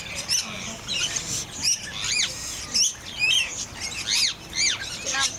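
A chorus of bird calls: many short chirps and squawks, several of them rising and then falling in pitch, overlapping one after another.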